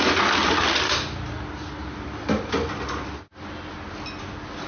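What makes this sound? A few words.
cooking pot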